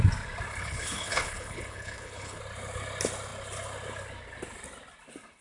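John Deere 2140 diesel tractor engine running steadily as its forestry winch drags a felled tree trunk, with a knock about half a second in. The engine sound fades out near the end, leaving only a few clicks.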